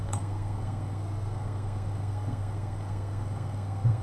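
A single sharp computer mouse click about a third of a second in, over a steady low hum.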